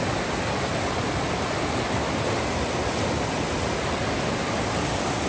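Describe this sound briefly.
A stream rushing steadily, an even wash of flowing water.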